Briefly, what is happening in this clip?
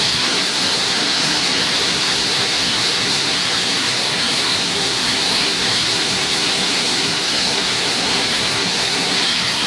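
Steady rushing of a river in full flood, churning fast below a bridge.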